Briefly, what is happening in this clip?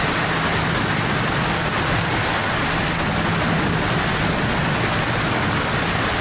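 Steady heavy rain falling, with scattered sharp drop ticks.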